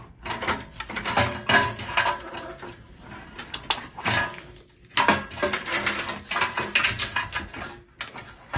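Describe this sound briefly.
Computer power supply being lifted and worked free of a Dell XPS 8910 desktop's sheet-steel case: irregular metal scrapes, knocks and rattles from handling, with short pauses between.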